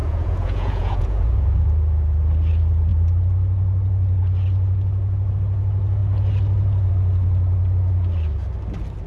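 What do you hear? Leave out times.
Chevrolet Silverado plow truck's engine running, a steady low drone whose pitch steps up and down several times as the truck works.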